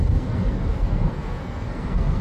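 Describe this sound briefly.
Car driving slowly: a steady low rumble of road and engine noise heard from inside the car.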